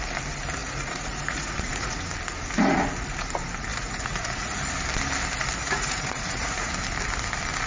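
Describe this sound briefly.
Chopped onions, green chillies and curry leaves sizzling steadily in hot oil in a non-stick kadai as a spatula stirs them.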